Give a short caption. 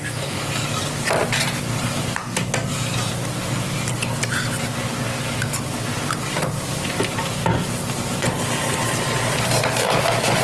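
Eggs being tapped and cracked on the rim of a stainless steel mixing bowl: a few separate sharp knocks over a steady low hum.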